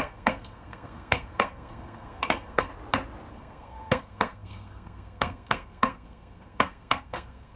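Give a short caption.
Wooden mallet tapping a carving gouge as it cuts the background out of a carved oak panel.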